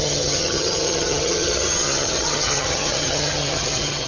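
Arrows F-15 model jet's twin 64 mm electric ducted fans whining in flight. The high whine swells about halfway through and eases near the end.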